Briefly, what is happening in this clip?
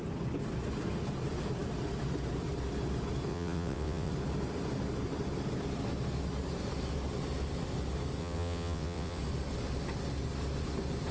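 The B-25 Mitchell bomber's twin Wright R-2600 Cyclone radial engines running steadily: a loud, low drone heard from inside the fuselage.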